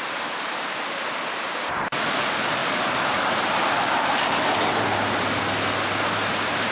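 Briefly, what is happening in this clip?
Muddy flash-flood water rushing down a swollen creek in a steady, continuous rush.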